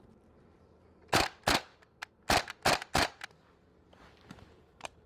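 WE AK gas blowback airsoft rifle firing single shots on semi-auto with no BBs loaded: five sharp blowback reports, each a gas pop with the bolt cycling, spaced over about two seconds starting about a second in. A few faint clicks follow.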